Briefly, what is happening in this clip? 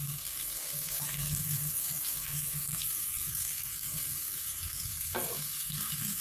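Masala-coated fish shallow-frying in a little oil in a nonstick pan: a steady sizzle with scattered crackles and pops, and a few scrapes of the spatula against the pan.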